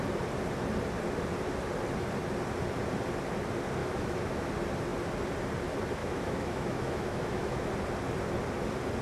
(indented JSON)
{
  "title": "Mt Tamalpais drainpipe, Marin CA",
  "description": "white noise of creek sounds recorded in a large drain pipe",
  "latitude": "37.91",
  "longitude": "-122.58",
  "altitude": "210",
  "timezone": "Europe/Tallinn"
}